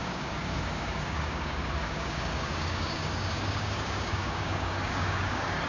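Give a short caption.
Road traffic at an intersection.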